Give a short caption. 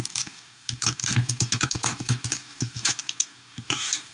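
Typing on a computer keyboard in quick bursts of keystrokes, with short pauses between them, as a line of code is entered.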